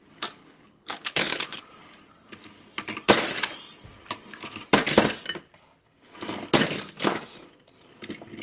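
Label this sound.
toy car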